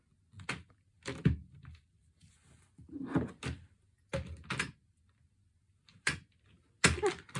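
Small glass nail polish bottles and a plastic spray bottle being dropped into and knocked against a plastic basket by a toddler's hand: a string of irregular light knocks and clacks, coming closer together near the end.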